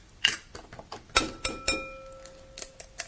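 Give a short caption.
Raw eggs being cracked on the rim of a glass mixing bowl one after another: sharp taps at irregular intervals, several leaving the glass bowl ringing briefly, with eggshells crackling as they are pulled apart.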